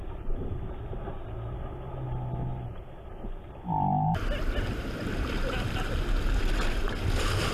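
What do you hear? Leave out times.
Seawater splashing and sloshing as people thrash about in shallow waves.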